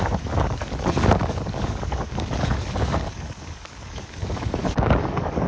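Tropical-storm wind and driving rain, the gusts buffeting the microphone with a heavy rumble. The loudness swells and eases with the gusts, dropping in a short lull partway through before the wind picks up again.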